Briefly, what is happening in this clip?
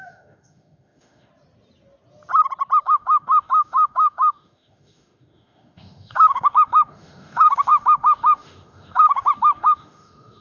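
Zebra dove (Javanese perkutut) cooing: a quick run of about ten staccato notes.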